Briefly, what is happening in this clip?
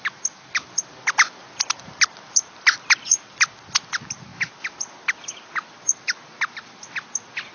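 Female northern cardinal pecking and cracking birdseed on a hard concrete ledge close to the microphone.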